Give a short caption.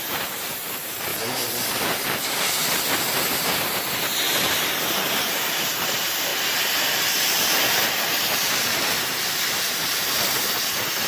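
Gas welding torch flame hissing steadily as filler rod is melted onto a small steel part clamped in a vise.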